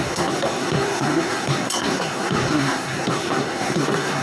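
Spoon clicking and scraping against a metal saucepan while stirring a thick tapioca and coconut-milk mixture: irregular light clicks, two or three a second.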